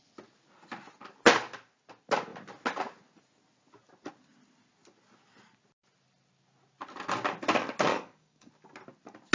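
Hollow plastic knocks and clatter from a child's toy basketball hoop, its plastic basket piece pulled off, knocked about and bumped along the floor. A loud knock about one and a half seconds in, two more around two and three seconds, then a run of clattering knocks near the end.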